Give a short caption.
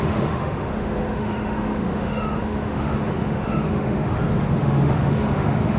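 Ship engines droning steadily: a low hum with several steady tones.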